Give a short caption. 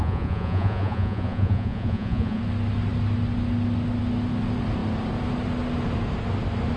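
Fishing boat's outboard motor running steadily while under way, a low drone that wavers slightly in pitch, with wind on the microphone.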